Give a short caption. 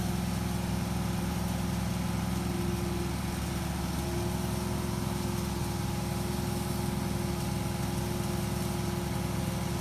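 Engine-driven stable vacuum unit running steadily, a constant engine note with a hiss of suction over it.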